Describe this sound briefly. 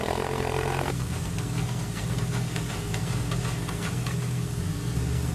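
Mechanical prune harvesting machinery (tree shaker and conveyor harvester) running steadily, its engine hum and conveyor rattle shifting abruptly several times between different machines.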